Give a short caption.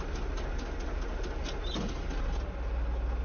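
Diesel engine of a T-150K tractor running steadily, heard from inside its cab as the tractor drives off, with light clicking rattles.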